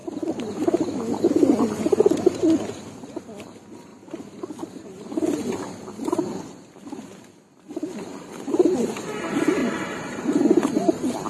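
Male Giribaz pigeons cooing in a crowded wooden crate: low, rolling coos from several birds overlap and repeat, with a short lull about seven and a half seconds in.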